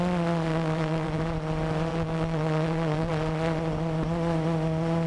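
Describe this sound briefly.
Blade 350 QX quadcopter's electric motors and propellers humming loudly and steadily, heard close up from the GoPro strapped to the drone.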